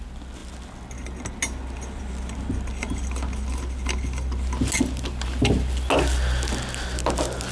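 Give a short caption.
Scattered metal clicks and clinks of a stainless steel submersible helical pump being reassembled by hand, with a screwdriver working the screws of its intake screen.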